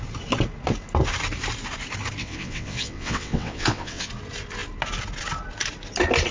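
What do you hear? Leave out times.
Gloved hands wiping and handling a partly dismantled chainsaw.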